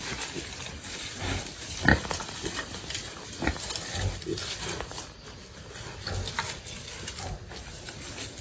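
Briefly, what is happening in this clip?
Wild boar and piglets rooting through dry leaves and twigs.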